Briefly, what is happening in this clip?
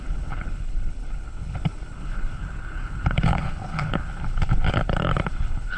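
Skis sliding and scraping through soft, cut-up snow, with a low rumble and many sharp knocks and thumps as they ride over bumps.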